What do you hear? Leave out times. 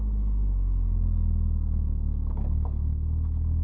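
Alfa Romeo Brera S 2.2's four-cylinder petrol engine heard at the tailpipes through a stainless steel catback exhaust, with the centre silencer removed and Prodrive back boxes, while the car is driven.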